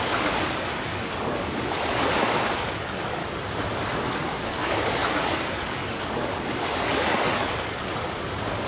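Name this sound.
waves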